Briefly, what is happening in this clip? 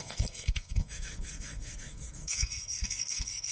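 Close-miked handling sounds of makeup work with small glass and plastic lipstick containers and tools.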